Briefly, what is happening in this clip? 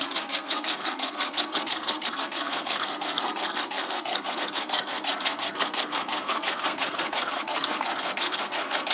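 A small electric motor running a toy chaff cutter by belt, with a rapid, even clicking from the cutter's mechanism as it chops grass stalks.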